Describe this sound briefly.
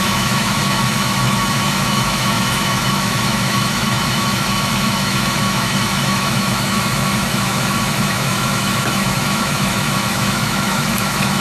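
Steady drone of a fan-driven electric machine.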